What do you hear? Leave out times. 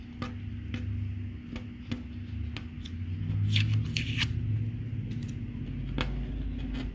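Blue painter's tape being peeled and pulled off the sink surface by hand: light crackles and clicks.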